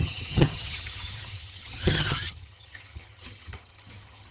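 A plastic shower curtain rustling and flapping as it is spread out and laid down on the floor. There are two thuds about half a second in and a short burst of crinkling near the middle.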